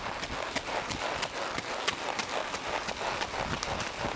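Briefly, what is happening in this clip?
A quarter horse's hooves clip-clopping at a walk on hard dirt and gravel, as irregular sharp hoof strikes.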